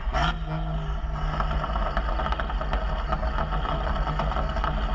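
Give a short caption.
2018 BMW M2's turbocharged straight-six running through its M Performance exhaust and aftermarket downpipes, heard right at the tailpipes while driving. The engine note steps and glides in pitch through gear changes.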